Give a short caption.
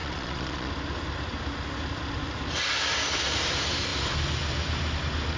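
Diesel railcar idling with a steady low engine hum.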